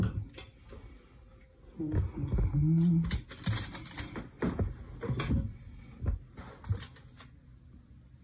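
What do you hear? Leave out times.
Metal kitchen tongs clicking and tapping in irregular sharp clicks as cooked ribs are lifted out of an Instant Pot pressure cooker and set on a foil-lined baking sheet.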